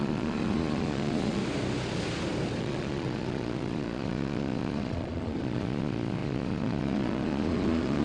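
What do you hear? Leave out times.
Off-road buggy (side-by-side ATV) engine running as it drives along a bumpy dirt road. The engine pitch rises and falls with the throttle, over steady rushing wind and road noise.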